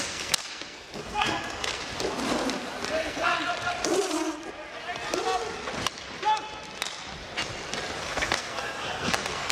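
Inline hockey in play: sharp clacks of sticks and puck scattered throughout, over the rolling of skate wheels on the court, with players and spectators shouting mostly in the first half.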